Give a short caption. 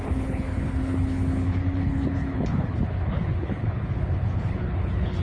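Car ferry's engines droning steadily, a low hum heard from the open upper deck.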